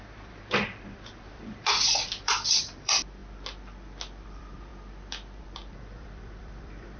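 Metal spoon clicking and scraping against a ceramic bowl, in small scattered taps, with a run of louder scrapes about two to three seconds in.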